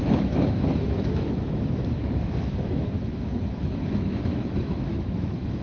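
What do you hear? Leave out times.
Freight cars rolling past on the rails: steady wheel and rail noise.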